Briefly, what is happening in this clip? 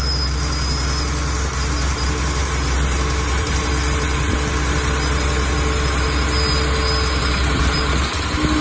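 Small crawler bulldozer's diesel engine running steadily under load as the blade pushes dirt and a small tree over a bank, its pitch rising briefly a few times.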